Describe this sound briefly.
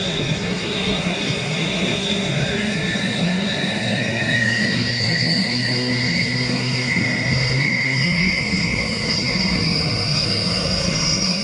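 Helicopter turbine engine running: a loud, steady rushing noise with high whines that rise slowly in pitch all the way through.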